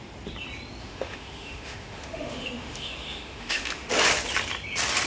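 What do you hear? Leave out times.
Small birds chirping on and off in short, gliding calls, over a background hush.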